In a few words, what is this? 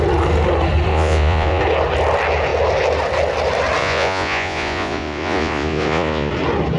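jet aircraft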